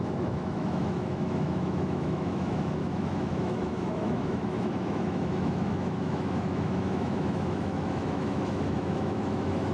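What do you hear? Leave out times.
Scania N113DRB double-decker bus under way, heard on board: its diesel engine and drivetrain running with a low hum and steady road noise, unbroken throughout.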